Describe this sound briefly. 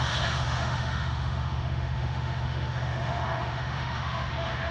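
Diesel locomotive at the rear of a freight train running steadily, its engine's low hum under the noise of wheels on rail, fading gradually as the train pulls away.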